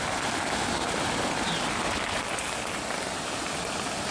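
Steady rushing splash of water spilling over a small stepped stone cascade into a pond.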